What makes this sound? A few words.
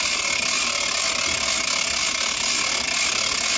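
motor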